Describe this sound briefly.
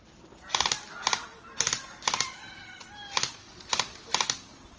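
Airsoft BB guns firing: scattered single shots.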